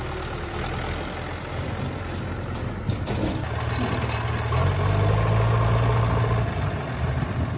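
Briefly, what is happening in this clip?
Tractor engine running.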